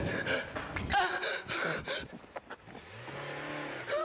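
Car running, heard from inside the cabin, with an engine note that rises and falls gently from about three seconds in.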